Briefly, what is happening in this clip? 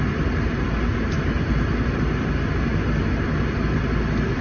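Steady low rumble and hiss of a car cabin, with a few faint clicks.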